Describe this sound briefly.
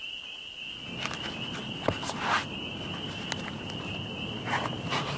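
Steady high-pitched chirring of insects, a continuous trill.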